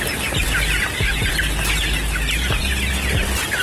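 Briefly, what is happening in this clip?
A large flock of young gamefowl chicks, about one and a half to two months old, peeping and chirping constantly as they run about, with many short high calls overlapping.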